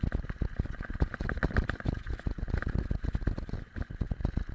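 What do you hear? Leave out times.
Mountain bike riding over a loose gravel road: tyres crunching on the stones and the bike rattling over the bumps, a continuous rumble full of small knocks.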